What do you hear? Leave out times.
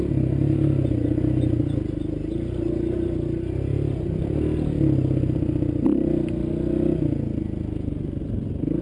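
Dirt bike engine running under constantly changing throttle on a rough trail, its pitch rising and falling, heard close up from on the bike.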